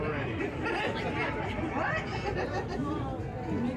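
A group of people talking over one another around a table, with one high voice rising sharply about two seconds in.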